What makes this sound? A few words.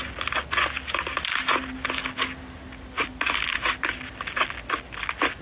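slime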